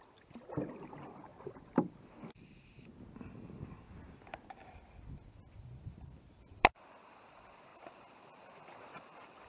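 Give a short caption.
Canoe paddle strokes in lake water.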